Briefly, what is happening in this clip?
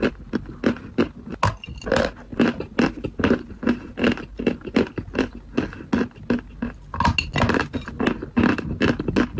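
Close-miked chewing of dry white chalk.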